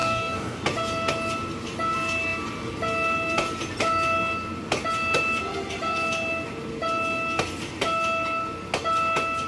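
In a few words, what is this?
train crossing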